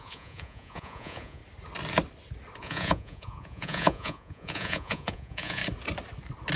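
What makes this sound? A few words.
tapping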